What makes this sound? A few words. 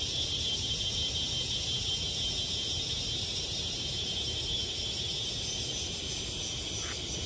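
insects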